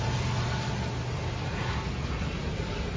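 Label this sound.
freight train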